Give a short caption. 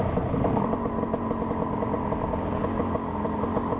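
Honda CR250 two-stroke motocross bike engine revving hard.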